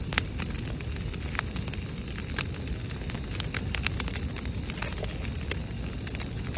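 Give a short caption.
Brush-pile fire of dry branches burning: constant crackling and popping, with a few louder pops standing out, over a steady low rumble.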